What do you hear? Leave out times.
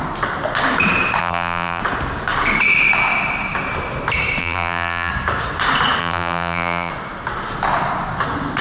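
Table tennis rally between heavy topspin drives and long-range backspin chops made with long-pimpled rubber (Curl P4).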